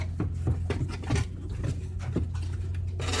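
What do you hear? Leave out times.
Hands handling packaging and small objects on a countertop: scattered light clacks and taps.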